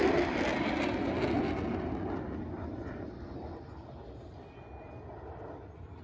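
Fighter jet's engine noise as it passes low overhead, loudest at first and fading steadily over a few seconds as it flies away.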